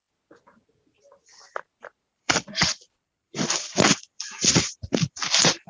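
Irregular clatter of clicks and taps, like typing on a computer keyboard, starting about two seconds in.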